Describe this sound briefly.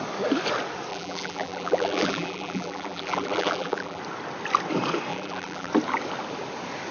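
Kayak paddling on calm water: irregular small splashes and drips from paddle strokes over a steady wash of water against the hull.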